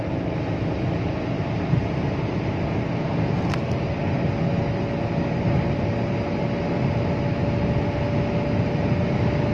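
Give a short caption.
Volkswagen Vento's 1.6 TDI diesel engine held steady at about 3,000 rpm during a turbocharger adaptation run, heard from inside the cabin.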